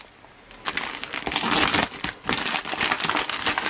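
Glossy plastic MRE meal pouch being torn open and crinkled by hand, starting about a second in.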